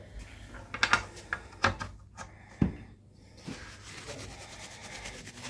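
Small metal parts of an oil-friction test rig clicking and knocking several times as the steel test roller and its bearing are handled and taken off. After that comes a soft, steady rubbing as a paper towel wipes oil off the metal.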